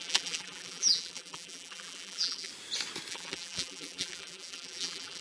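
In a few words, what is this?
bird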